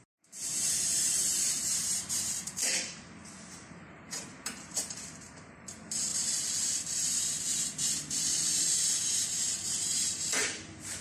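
Glass cutter scoring mirror glass: two runs of high, scratchy hiss as the wheel is drawn across the surface, each ending in a sharp crack, with a few light clicks between them.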